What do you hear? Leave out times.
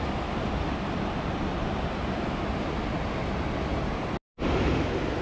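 Steady rushing of the Linville River churning far below, mixed with wind on the microphone.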